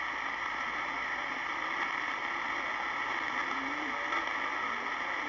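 Homebrew NE602 direct-conversion 20-metre receiver playing steady band-noise hiss through its speaker, with a faint wavering signal underneath and no clear voice.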